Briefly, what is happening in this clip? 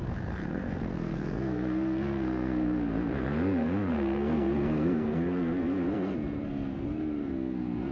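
Yamaha YZ250F's 250cc four-stroke single-cylinder engine revving hard and backing off over and over as the motocross bike is ridden round a dirt track, its pitch climbing and dropping with the throttle and gear changes.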